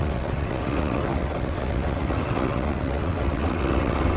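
Diesel engine of heavy road-building equipment running steadily, a low rumble with a faint steady high whine over it.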